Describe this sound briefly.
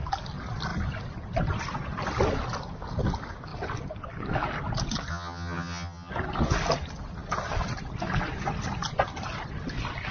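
Sea water splashing and lapping against the plastic hull of a Feelfree Nomad sit-on-top kayak being paddled, with irregular sharp splashes throughout.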